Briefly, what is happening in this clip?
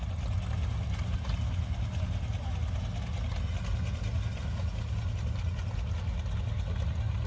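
Tractor engines idling in a steady low hum, among them an antique Oliver row-crop tractor waiting at the pulling sled, with faint voices of the crowd.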